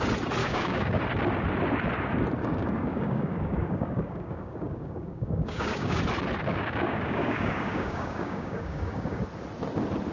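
Two claps of thunder, one at the start and another about five and a half seconds in, each a sudden crack that rolls away into a long rumble, over steady rain.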